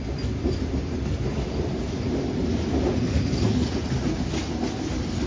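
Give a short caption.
CPTM 2100-series electric multiple unit pulling out and passing close by, a heavy steady rumble of wheels on rail with scattered knocks as the cars go past.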